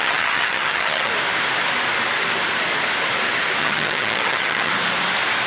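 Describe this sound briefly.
Steady rushing whir of O-gauge model trains running on three-rail track, an even noise with no distinct clicks or change in level.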